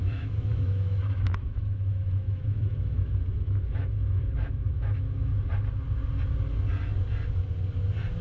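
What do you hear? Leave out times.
Nissan 200SX engine under hard track driving, heard from inside the cabin: a heavy low rumble with the revs rising and falling through the corners and gear changes.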